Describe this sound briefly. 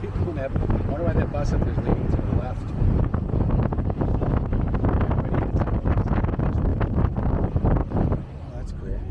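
Heavy wind buffeting on the microphone through the open window of a moving truck, mixed with road and engine noise.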